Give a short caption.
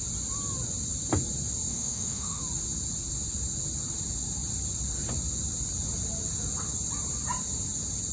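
Steady high-pitched insect chorus over a low, even background noise.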